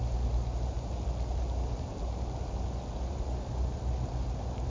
Soundscapes > Nature
Epping Forest ambience, Essex - UK
Forrest ambiance recording from Epping Forrest, Essex, UK. 6/1/26